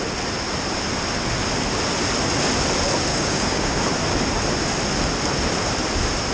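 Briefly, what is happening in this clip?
Whitewater river rapids rushing steadily around an inflatable raft.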